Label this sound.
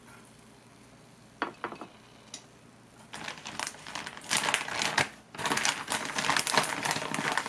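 plastic bag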